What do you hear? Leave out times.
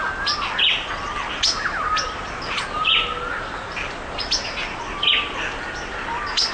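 Many birds chirping and calling at once in a morning chorus. Short, sharp chips come in quick succession throughout, over softer, repeated short whistled notes.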